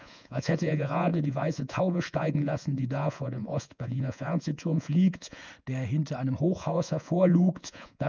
boizenburg (elbe) - rudolf-tarnow-schule
Produktion: Deutschlandradio Kultur/Norddeutscher Rundfunk 2009
Boizenburg, Germany